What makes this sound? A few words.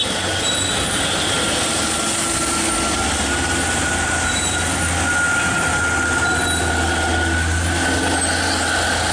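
truck engine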